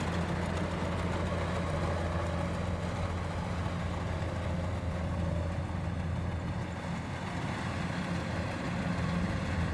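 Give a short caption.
Kubota DC-105X combine harvester running as it cuts rice: a steady diesel engine drone with the machinery's noise over it. It gets louder.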